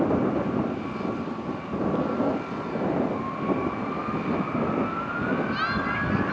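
Jet airliner engines running with a steady rushing noise, their whine rising in pitch from about three seconds in as they spool up.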